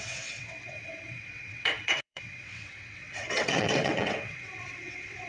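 Sugar poured from a cup into a steel pot of water, with a few light clicks of the cup on the pot just before two seconds in and a louder rustling, splashing pour lasting about a second from about three and a half seconds in.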